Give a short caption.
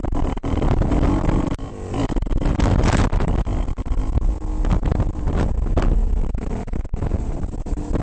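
Off-road motorcycle engine running while riding a rough gravel track, recorded very loud on the bike's camera, with frequent sharp knocks and thumps.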